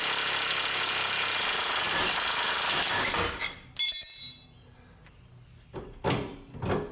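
Cordless impact wrench hammering on the heim-joint nut of the steering linkage for about four seconds, then a brief higher whir as it spins. Several sharp metal knocks follow as the steering link is worked loose by hand.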